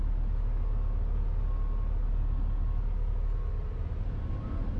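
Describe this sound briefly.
Heavy truck's diesel engine running steadily, heard from inside the cab as the truck creeps around at low speed.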